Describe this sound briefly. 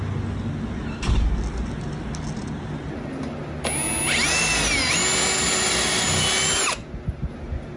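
Cordless drill boring pilot holes into a pine 2x4 with a small bit.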